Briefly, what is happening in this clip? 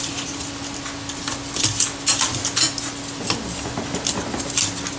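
Irregular sharp clicks and light metallic clinks of the sheet-metal front plate and parts of a Rolleiflex Automat TLR camera body being handled and worked loose by hand. The clicks come in clusters, over a faint steady hum.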